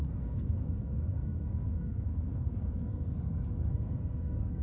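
Shanghai Transrapid maglev train heard from inside the cabin while travelling at high speed: a steady low rumble with a faint steady whine above it.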